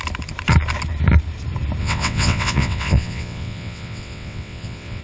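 Handling noise from the camera and harness gear after a tandem parachute landing: a few sharp knocks, the loudest about half a second in and again just after, another about three seconds in, over rustling and a low rumble of wind on the microphone.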